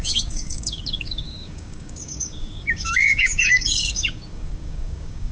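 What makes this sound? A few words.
bird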